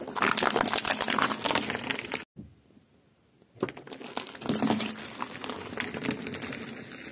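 Car tyre rolling over a plastic mask, the plastic cracking and crackling for about three seconds. After a short break, a second, quieter stretch of crushing as the tyre rolls over a kiwi fruit and two tealight candles, their thin metal cups crumpling and the fruit squashing.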